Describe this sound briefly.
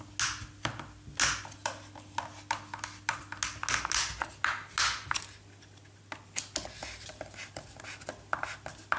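Screws being driven into a speaker enclosure panel with a hand screwdriver.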